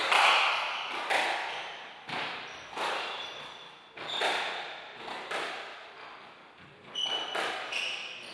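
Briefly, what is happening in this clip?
Squash rally.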